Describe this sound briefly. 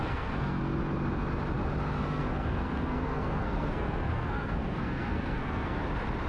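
Kawasaki Vulcan S 650 parallel-twin engine running at road speed under a steady rush of wind and road noise.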